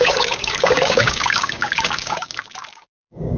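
Water bubbling and trickling, with many small splashes, cutting off suddenly about three seconds in.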